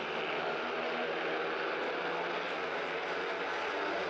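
Several speedway motorcycles, each with a 500 cc single-cylinder methanol engine, running flat out in a race, a loud, steady engine blare.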